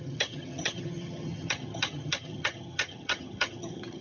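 Hand hammer striking the steel parts of a truck differential carrier: about nine sharp blows at an uneven pace, about three a second at their quickest. A steady low hum runs underneath.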